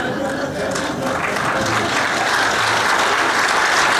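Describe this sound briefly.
An audience applauding.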